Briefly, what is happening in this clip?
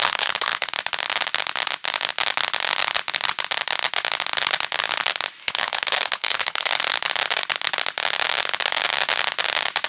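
Twilight Fright ground fountain firework spraying sparks: a steady loud hiss packed with fast crackling pops.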